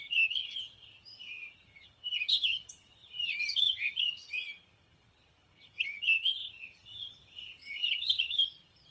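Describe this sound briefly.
Songbird singing.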